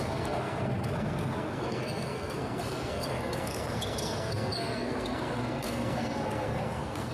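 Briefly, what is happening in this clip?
Badminton play on a wooden court: rackets striking the shuttlecock in sharp cracks, sneakers squeaking on the floor, and footfalls, with voices in the background throughout.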